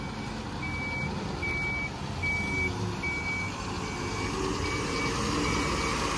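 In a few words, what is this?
reverse alarm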